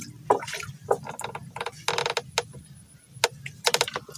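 Irregular sharp wooden clicks and creaks, with a quick run of clicks about two seconds in and another cluster near the end, from the bamboo fishing platform as a fish is fought on a fixed-line pole.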